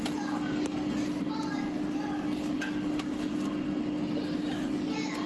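Steady motor hum with one strong low tone, from a running kitchen appliance, with faint scrapes of a wooden spatula stirring eggs in a pan.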